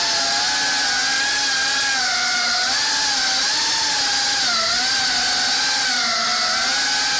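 FPV quadcopter's brushless motors and propellers whining steadily, the pitch wavering with throttle and dipping briefly about two and a half and four and a half seconds in.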